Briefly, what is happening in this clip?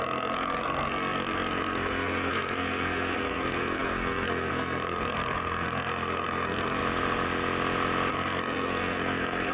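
Yamaha XT250's single-cylinder four-stroke engine running under way.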